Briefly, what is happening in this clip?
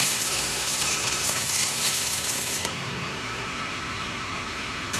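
Electric arc welding on a steel post.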